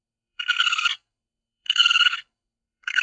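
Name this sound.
animal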